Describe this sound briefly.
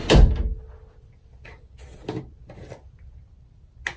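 Household background noise.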